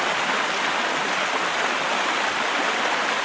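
Steady rushing hiss of water jets spraying: the car wash's power jets running.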